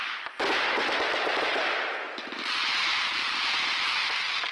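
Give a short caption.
Consumer fireworks from a multi-shot cake firing in a rapid barrage.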